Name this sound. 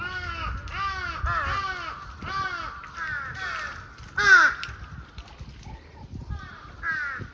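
crow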